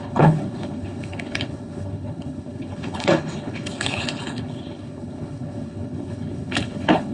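Clicks and knocks of painting supplies being handled as paint cups and bottles are picked up and set down: four sharp knocks, the last two close together near the end, with faint clicks between.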